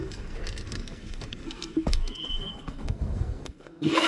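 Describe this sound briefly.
KugooKirin G3 electric scooter riding over a dirt trail.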